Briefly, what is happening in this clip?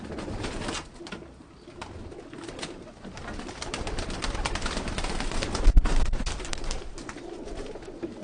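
Domestic pigeons cooing in a loft, with scuffling, knocks and bumps as a pigeon is caught by hand from its cage.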